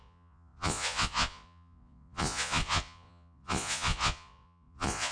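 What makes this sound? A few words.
airsoft shotgun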